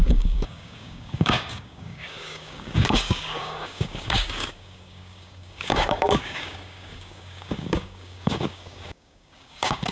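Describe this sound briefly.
Firewood being split into kindling: a series of sharp wooden cracks and knocks at irregular intervals, some of them loud.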